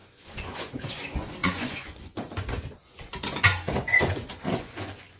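Irregular knocks and clatter of kitchen handling: a rice-cooker pot and a steel bowl carried over and set down on a stainless-steel sink counter.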